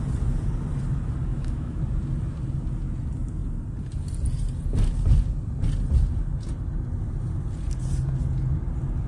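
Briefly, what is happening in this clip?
Car cabin noise while driving: a steady low engine and road rumble, with scattered light clicks and rattles.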